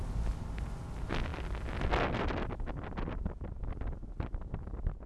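Wind buffeting the microphone on a small boat under way, over the rush and splash of choppy water along the hull; a louder surge of wind and spray about one and a half seconds in, then short crackling splashes.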